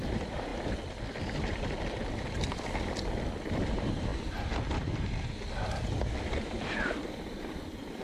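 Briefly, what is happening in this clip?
Wind rushing over a GoPro's microphone as a Trek Remedy mountain bike rolls along a dirt and rock singletrack, with tyre noise and frequent small clicks and rattles from the bike over rough ground.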